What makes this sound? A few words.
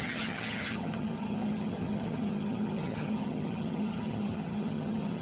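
salad tossing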